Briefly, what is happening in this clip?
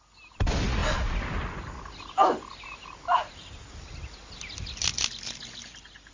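Outdoor nature ambience of birds chirping over a steady background.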